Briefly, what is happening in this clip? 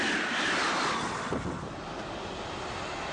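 Italian passenger trains of coaches passing at speed close by, one after another: a loud steady rush of the cars.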